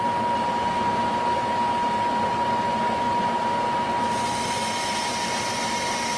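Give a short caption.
Monarch 10EE lathe running, turning a cast iron chuck mounting plate: a steady high whine over a constant machine noise.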